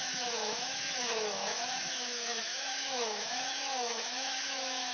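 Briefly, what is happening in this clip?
Electric palm sander running against an ipil hardwood sofa frame, its motor whine wavering in pitch as it is pressed and moved along the wood.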